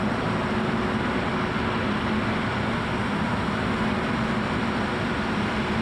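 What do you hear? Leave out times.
John Deere T660 combine harvester running steadily while harvesting grain, its engine and threshing machinery making a constant drone with a steady hum through it.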